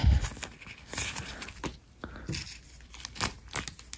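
Thin plastic penny sleeve rustling and crinkling in gloved hands as a trading card is slid into it. Scattered short crinkles and clicks, the sharpest about three and a half seconds in.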